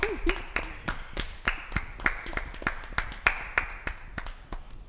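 A small group of people clapping their hands, a few sharp claps a second, tapering off and stopping near the end.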